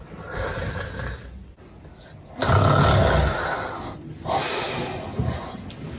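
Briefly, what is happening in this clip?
A person snoring in their sleep.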